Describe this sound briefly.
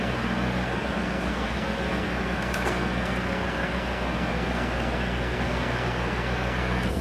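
Steady machinery hum of a workshop.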